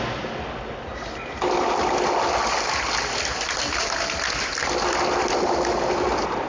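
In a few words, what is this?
crowd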